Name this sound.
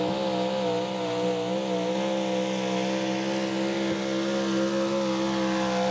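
truck engine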